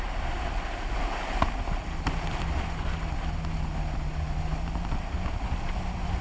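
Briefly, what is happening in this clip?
Jet ski engine running at speed, a steady drone mostly buried under wind buffeting the microphone and rushing water from the wake.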